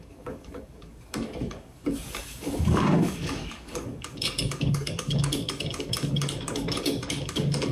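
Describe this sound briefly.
Ratcheting wrench clicking in two long runs of quick, even clicks as it turns in the jackshaft bolt.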